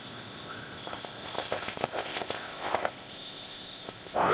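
Steady high-pitched insect chorus, crickets trilling without a break, with a few small clicks in the middle and a short louder scuffing noise near the end.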